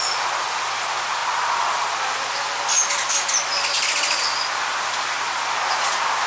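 Small bird giving a few short high chirps, then a quick run of clicky, chattering notes about two and a half to four and a half seconds in, over a steady background hiss.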